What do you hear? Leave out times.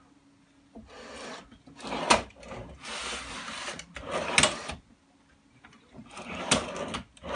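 Wooden frame being dragged and turned on a wooden workbench: a series of scraping, rubbing bursts with sharp knocks, mostly in the first three quarters, over a faint steady low hum.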